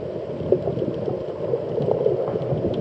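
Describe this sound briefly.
Muffled underwater rumble and water noise picked up by an action camera in its waterproof housing as a freediver swims, with scattered faint clicks.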